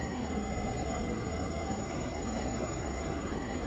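Steady machinery noise of a lime works: a constant hum with a few thin, steady whining tones over it. It fades out near the end.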